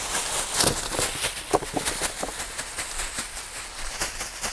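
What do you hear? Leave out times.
A thin plastic bag crinkling and rustling as apple peels are shaken out of it and the empty bag is crumpled up, with footsteps in dry fallen leaves.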